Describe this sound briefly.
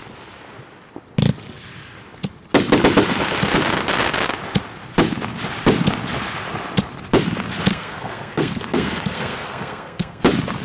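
Aerial fireworks bursting overhead in rapid succession, sharp bangs one after another with crackling in between.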